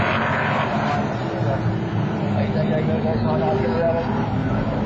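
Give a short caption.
Stock-car racing cars' engines running hard on a circuit, the pitch rising and falling as they accelerate and lift off.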